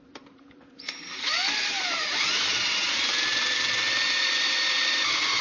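Handheld power drill spinning up about a second in, after a few small clicks, then running steadily as it bores a hole into the metal case of an old tractor brake-piston seal so a screw can be threaded in to pull the seal. Its pitch rises as it spins up, then holds steady.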